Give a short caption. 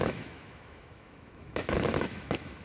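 Daytime fireworks display.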